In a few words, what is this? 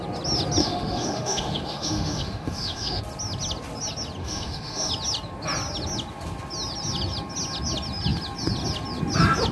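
bird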